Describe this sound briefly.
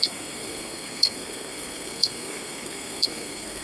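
A clock ticking.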